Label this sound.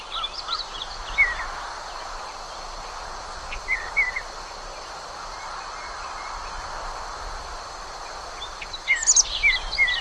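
bird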